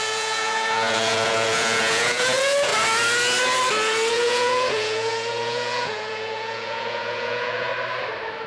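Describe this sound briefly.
Lotus Renault R31 Formula One car's V8 engine at high revs, the pitch stepping with each gear change.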